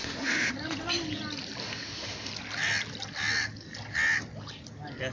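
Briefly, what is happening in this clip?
Voices of people shouting and calling out over a river in short repeated calls, with water splashing.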